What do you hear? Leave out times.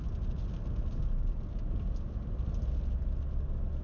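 Cabin sound of an Audi A6 C6's 2.4-litre V6 petrol engine driving at steady speed, mixed with road noise.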